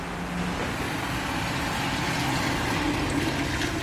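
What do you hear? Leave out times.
Water pouring from a kettle into a pot of dried split peas, potatoes and ribs, a steady splashing fill.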